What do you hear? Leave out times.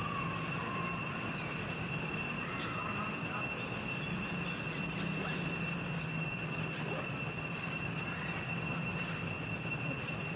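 Steady, high-pitched chorus of insects, several shrill tones held evenly without a break.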